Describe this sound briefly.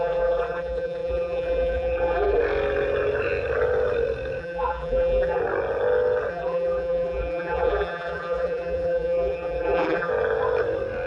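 Percussion massage gun with a flat face head running at its fourth speed setting while pressed into a leg: a steady buzzing hum whose pitch wavers slightly under the pressure.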